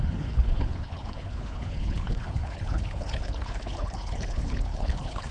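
Lake water splashing and sloshing around the boat's transom and outboard lower unit, with a low wind rumble on the microphone and a few small knocks as the motor is handled.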